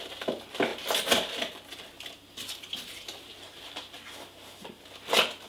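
Small cardboard product box being handled and opened by hand: scattered taps, scrapes and rustles of cardboard, with a cluster of knocks about half a second in and a louder knock near the end.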